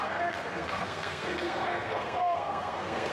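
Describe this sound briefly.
Ice hockey game sounds: spectators chattering and calling out, with sticks, puck and skates clattering on the ice and boards.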